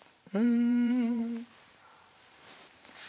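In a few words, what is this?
humming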